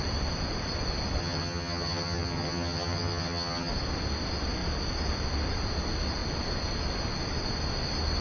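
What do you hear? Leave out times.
Steady high-pitched chorus of night insects, two unbroken shrill tones, over a constant background hiss and low rumble.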